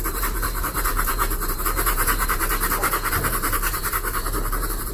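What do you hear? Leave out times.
Pencil lead scratching on drawing paper in rapid, even back-and-forth shading strokes, laying tone down the side of a drawn cylinder.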